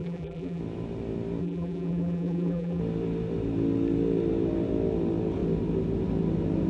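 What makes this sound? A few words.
motor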